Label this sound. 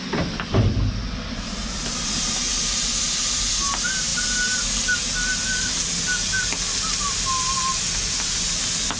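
steam locomotive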